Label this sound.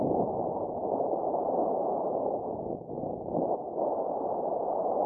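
wind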